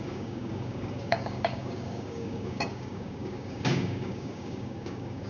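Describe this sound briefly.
Steady low background hum.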